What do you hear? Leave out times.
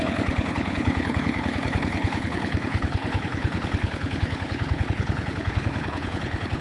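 Stationary single-cylinder diesel engine running steadily at a fast even beat, driving a rice threshing machine.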